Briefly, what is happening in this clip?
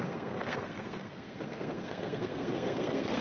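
Mercedes-Benz GLS SUV driving by on a snow-covered road: several swells of tyre and engine noise as it passes.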